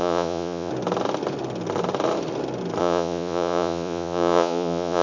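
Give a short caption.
Superkarts' 250cc two-stroke engines blipped on the grid, revs rising and falling over and over.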